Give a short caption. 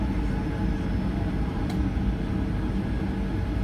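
Steady low rumble of a Boeing 737-700's CFM56 turbofans and airframe heard inside the cabin while the plane taxis, with a steady hum running through it.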